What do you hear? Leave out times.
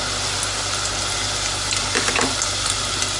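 Rolled tortillas (flautas) frying in shallow oil in a pot, a steady sizzle.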